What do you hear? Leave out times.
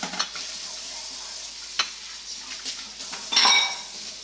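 Dishes and cutlery clinking and knocking in a kitchen.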